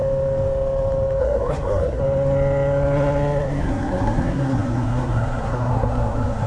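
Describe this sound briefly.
Yamaha XJ6's inline-four engine through a straight-pipe 4-into-1 exhaust, heard from the rider's seat.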